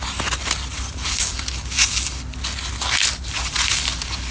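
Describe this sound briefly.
Dry, unsoaked floral foam being squeezed and crushed by hand: irregular crisp crunching and crumbling, broken by scattered sharper cracks where a block gives way, a few much louder than the rest.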